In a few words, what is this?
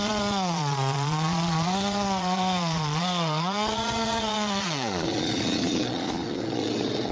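chainsaw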